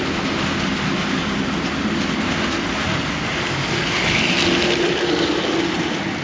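H0 scale model steam locomotive and freight cars running on the track, a steady rolling rumble of wheels and motor that gets a little louder as the locomotive passes close about four seconds in.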